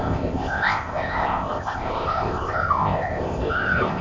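Several children's voices calling out and chattering, high and excited, with rising and falling shouts throughout.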